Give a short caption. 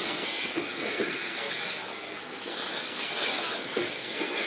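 Coal train hopper cars rolling past at close range: a steady rumble of steel wheels on rail, broken by a continual irregular clicking and knocking as the wheels pass over the rail joints.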